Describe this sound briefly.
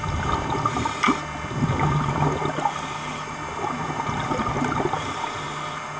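Scuba diver breathing through a regulator underwater.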